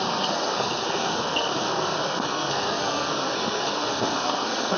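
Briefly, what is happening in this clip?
Steady rushing of a waterfall and mountain stream, heard close by from the lip of the falls. A few faint knocks of footsteps on wooden log steps come through it.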